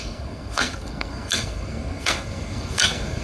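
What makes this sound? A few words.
bamboo pole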